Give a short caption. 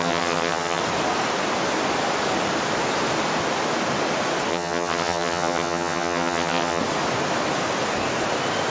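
Tsunami floodwater rushing through a street: a loud, steady rush of water.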